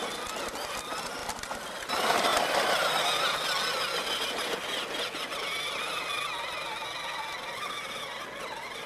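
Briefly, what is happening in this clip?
Bigfoot Power Wheels ride-on truck's electric motor and gearbox whining steadily as it drives over grass.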